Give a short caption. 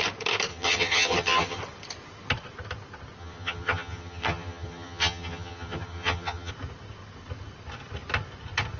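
Hand tools and a cassette deck's chassis being handled, with small hard clicks and clatter.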